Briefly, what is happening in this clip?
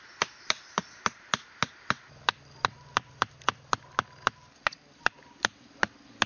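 A thick section of green bamboo used as a mallet knocking a thin bamboo stake into packed dirt.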